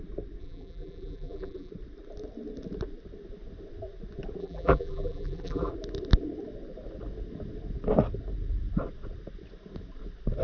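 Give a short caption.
Muffled underwater noise picked up by a camera in a waterproof housing as a spearfisher swims: a dull, low rushing of water with surges, and scattered clicks and knocks.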